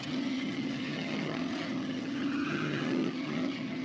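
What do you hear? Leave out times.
Yamaha 450cc four-stroke single-cylinder dirt bike engine running under load, revving up and down repeatedly.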